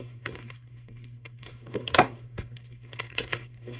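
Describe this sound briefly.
Hands crushing and crumbling dried reformed chalk blocks, a run of crunches and crackles with a few loud sharp snaps as the blocks break. The blocks have dried out for two months, which makes them super crunchy. A steady low hum runs underneath.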